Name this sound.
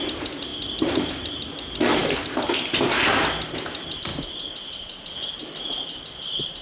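footsteps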